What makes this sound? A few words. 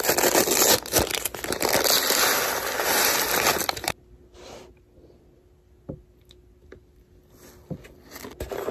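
food preparation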